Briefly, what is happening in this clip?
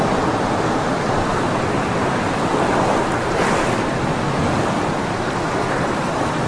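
Concrete Genie electric planetary floor grinder running, its tool heads wet-grinding concrete to strip an old epoxy coating: a steady, even rushing noise.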